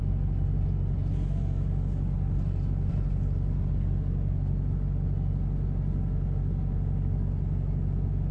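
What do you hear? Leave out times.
Steady low drone of a New Bus for London's hybrid drivetrain heard from inside the passenger saloon.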